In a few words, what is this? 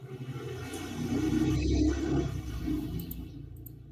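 rumble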